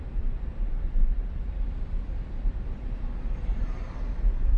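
A car driving along the road: a steady low rumble of engine and road noise, with tyre hiss that rises briefly about four seconds in.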